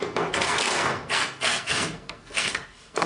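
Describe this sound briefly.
Wooden gate boards scraping and rubbing against each other in several rough strokes as they are shifted.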